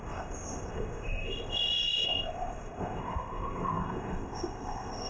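Road traffic heard from a moving motorbike: a steady rumble of engines, tyres and wind on the microphone, with a vehicle horn sounding for about a second, one to two seconds in.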